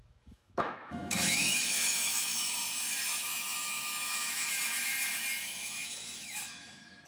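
DeWalt miter saw cutting through a thick wooden block: the motor and blade come in sharply about half a second in and whine steadily through the cut, then wind down with falling pitch near the end.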